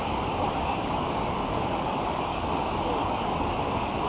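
Water pouring over a low-head river dam's spillway: a steady, unbroken rush of falling water.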